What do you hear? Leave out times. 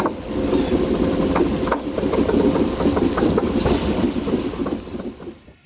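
Sulzer-engined diesel-electric locomotive running as it moves slowly away along the track, its engine rumble mixed with sharp clicks of the wheels over the rails.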